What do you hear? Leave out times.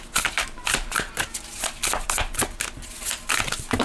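A deck of slightly thick tarot cards being shuffled by hand.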